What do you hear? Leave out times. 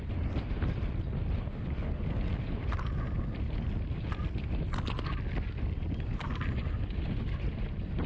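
Wind buffeting the microphone of a mountain bike's onboard camera while it is ridden at speed, with scattered sharp clicks and rattles from the bike.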